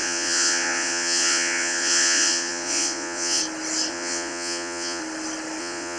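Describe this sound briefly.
Hot air rework station blowing a steady hiss onto the BIOS chip on a MacBook Pro logic board, reflowing low-melt solder under the chip's legs.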